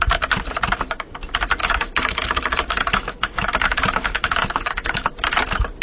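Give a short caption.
Fast, continuous typing on a mechanical keyboard fitted with partially lubed Gateron Brown tactile switches.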